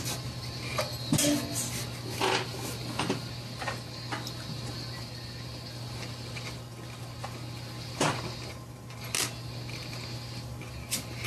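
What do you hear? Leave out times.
Small zinc jack chain clinking in scattered light taps as it is handled and its links are hooked together, over a steady low hum.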